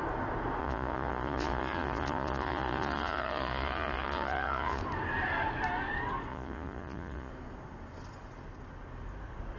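Steady road and engine noise inside a car on a highway, with a wavering tyre squeal from a skidding car about three to six seconds in.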